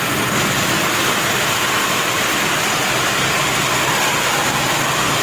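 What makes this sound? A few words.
rain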